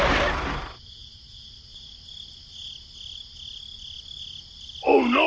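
A mini tractor's motor runs with a rough, noisy rumble, then cuts off abruptly about half a second in. A steady, pulsing high chirr remains. Near the end there is a short groaning voice.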